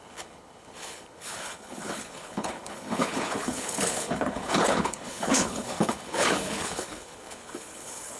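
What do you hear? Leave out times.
Hollow plastic parts of a Hunter 32500 evaporative humidifier being handled, lifted apart and set down on a workbench.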